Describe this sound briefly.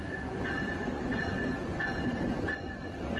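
Siemens ACS-64 electric locomotive and its passenger train pulling into a station platform, with a steady rumble of wheels on the rails and some wheel squeal.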